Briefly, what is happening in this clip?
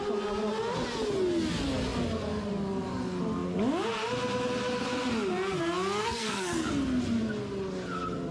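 Stunt motorcycle's engine revved hard up and down over and over.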